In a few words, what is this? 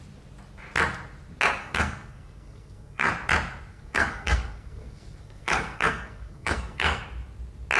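knocking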